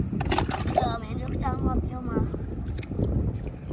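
Wet mud and shallow water sloshing as hands dig for snails, under a steady low rumble of wind on the microphone, with someone talking in short stretches.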